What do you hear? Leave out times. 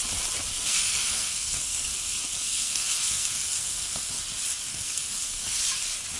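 Wagyu beef steaks sizzling steadily on a Yokozawa Teppan thick iron plate over a wood fire, with a few light metal clicks of tongs.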